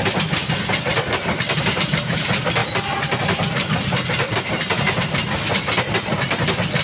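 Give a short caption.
Passenger coaches of the KA Brawijaya train rolling past close by: a steady rumble of steel wheels on the rails with rapid, dense clicking from the wheels over rail joints.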